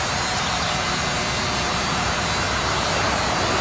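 Steady low rumble and hiss of background noise, with no distinct event.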